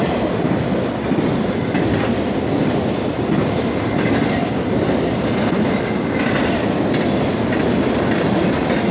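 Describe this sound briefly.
Intermodal freight train cars rolling past: a loud, steady rumble of steel wheels on the rails with irregular clicking as wheels cross rail joints.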